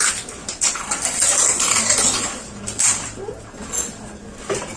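People eating fuchka (pani puri) fast: crisp shells cracking and mouths chewing and slurping, heard as scattered clicks and crunches with a sharp crack about three seconds in.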